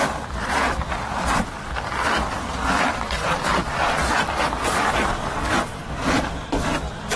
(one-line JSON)
{"title": "Croatia, Zrce, Kolan - sand on wood", "date": "2012-06-19 15:00:00", "latitude": "44.54", "longitude": "14.92", "altitude": "1", "timezone": "Europe/Zagreb"}